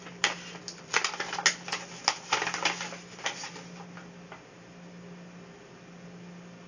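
Crinkling and rustling of a shower cap's packaging being handled and opened: a run of quick, sharp crackles over the first three and a half seconds, then only a steady low hum.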